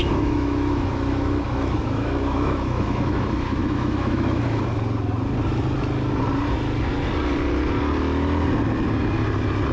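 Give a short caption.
Suzuki DR-Z400 dual-sport motorcycle's single-cylinder engine running while riding, its pitch rising and falling with throttle and gear changes.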